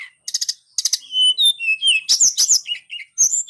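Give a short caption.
Male sulingan gunung, a blue-and-orange flycatcher, singing almost without pause: a rapid run of varied high whistled phrases full of sweeping up-and-down slurs and quick trills, broken only by brief gaps.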